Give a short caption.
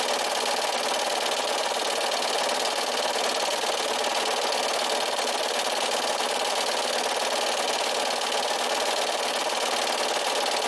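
8mm film projector running steadily, its mechanism making a constant, unchanging machine noise.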